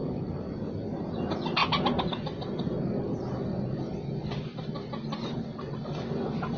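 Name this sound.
chicken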